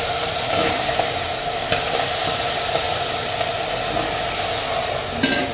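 Wet brinjal pieces and green chillies sizzling in a hot aluminium pot on a stove, a steady hiss that slowly dies down, with a brief click about five and a half seconds in.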